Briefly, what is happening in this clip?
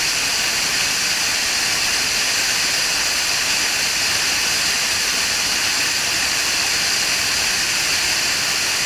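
Small waterfall on a creek: a steady rush of water pouring over rock into a pool, even and unchanging.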